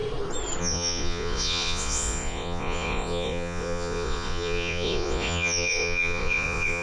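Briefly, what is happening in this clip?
Songbirds chirping and singing.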